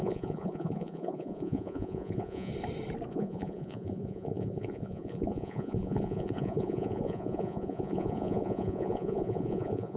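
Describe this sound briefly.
Underwater scuba breathing through a regulator.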